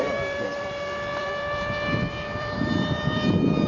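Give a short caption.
Electric motor and propeller of a foam RC F-15 model jet, whining at a steady pitch while it flies.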